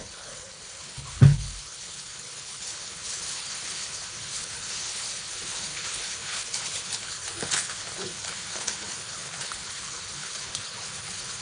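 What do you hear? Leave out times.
Wooden spoon knocking and scraping in a frying pan of grated carrot, milk powder and sugar, over a low sizzle.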